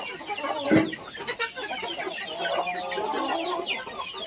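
A flock of Indonesian village chickens (ayam kampung) clucking and chirping in short, overlapping calls as they crowd around a feed bowl, with a single sharp thump about a second in.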